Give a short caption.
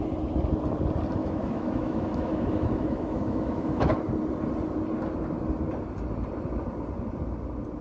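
JCB backhoe loader's diesel engine running steadily as the backhoe digs.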